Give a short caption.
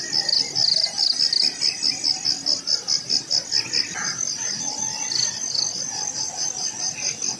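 Crickets chirping.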